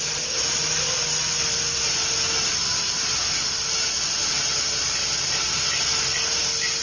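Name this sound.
angle grinder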